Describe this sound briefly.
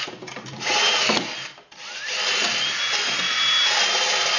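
Cordless drill spinning a wire wheel brush against an aluminum irrigation pipe, scouring the oxidation off the metal, with a steady motor whine over the scrubbing.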